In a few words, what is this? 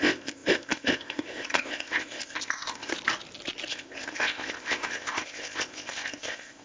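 chewing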